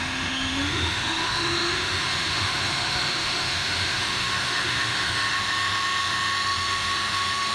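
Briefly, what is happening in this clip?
High-speed countertop blender running, blending soaked cashews with liquid into a smooth dressing.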